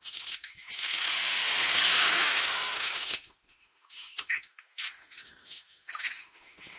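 Electric arc welding on a truck's steel axle housing: the arc crackles and hisses steadily for about three seconds, then stops, leaving only a few faint clicks.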